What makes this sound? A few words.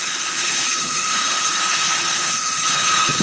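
power tool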